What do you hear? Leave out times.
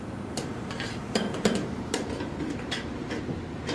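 York Diamond 80 gas furnace running in cooling mode, its blower humming steadily. About ten irregular sharp clicks and knocks sound over the hum.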